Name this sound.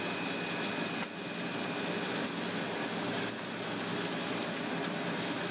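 industrial machinery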